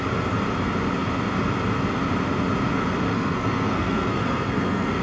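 Steady cabin noise of a strut-braced high-wing light aircraft in flight: engine and propeller drone mixed with rushing air.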